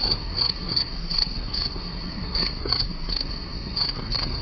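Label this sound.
cricket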